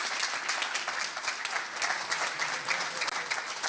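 Audience applauding: dense, steady clapping of many hands.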